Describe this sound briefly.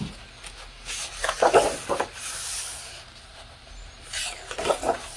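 Pages of a paperback coloring book being turned one after another.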